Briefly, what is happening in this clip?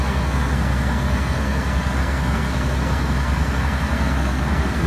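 Diesel engines of a railway track-construction train's maintenance machines running steadily with a deep, even hum.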